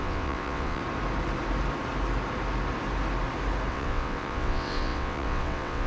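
Steady machine whir with a low hum and a faint constant high tone, unchanging throughout, with no distinct events.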